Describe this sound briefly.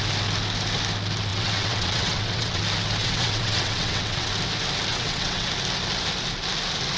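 Heavy rain pounding on a car's roof and windshield, a loud steady hiss heard from inside the cabin while driving, with the low drone of the Mustang Bullitt's V8 coming and going underneath.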